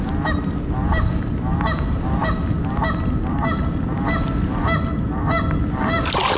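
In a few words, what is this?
fish splashing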